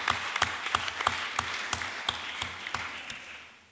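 Audience applauding, the clapping thinning out and fading away in the last second.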